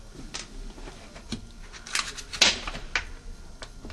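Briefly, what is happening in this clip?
Hard plastic clamshell case of a circular saw blade being unclipped and opened by hand: a few sharp plastic clicks and snaps.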